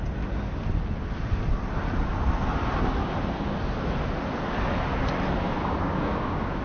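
Wind noise on the microphone of a camera on a bicycle being ridden, over a steady rush of road noise from tyres on a wet city street. The rush grows a little louder in the middle.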